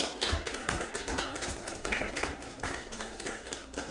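A small group applauding: many quick overlapping hand claps that thin out near the end.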